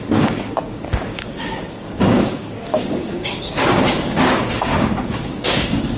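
Irregular knocks, bumps and clatters from handling and moving about among shop shelving, the loudest a dull thump about two seconds in.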